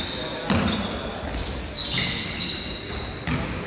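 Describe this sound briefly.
Basketball game play on a gym court: the ball bouncing and players' footsteps knocking on the floor, short high sneaker squeaks, and players' shouts, all echoing in the large hall.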